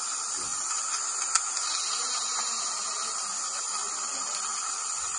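Steady hiss of dental suction drawing air through the tubing of a Nola dry-field retractor, with a faint click about a second in.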